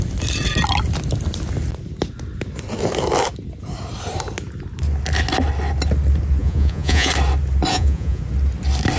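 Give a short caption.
White beans dropped into a water-filled clay pot, plopping into the water one or a few at a time, with beans clicking against the ceramic plate they slide off.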